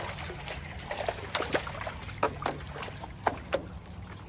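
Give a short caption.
Paddling a small boat on calm water.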